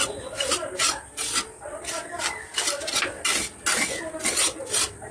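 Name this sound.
trowel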